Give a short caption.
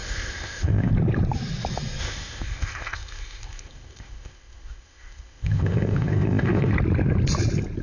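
Scuba diver breathing through a regulator underwater: a short hiss on each inhale.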